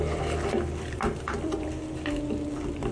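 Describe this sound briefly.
Wooden spatula and wooden fork scraping and clacking in a nonstick frying pan as fried chicken wings are tossed in a thick sauce, with many quick clicks and the sauce sizzling underneath.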